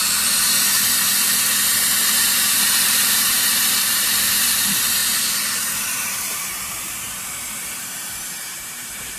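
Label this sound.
CNC router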